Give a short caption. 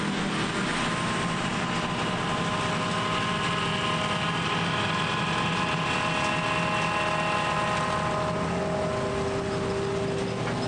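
John Deere 6950 self-propelled forage harvester chopping grass silage, with a New Holland tractor and trailer running alongside. A loud, steady heavy drone carries a whine that changes pitch a couple of times.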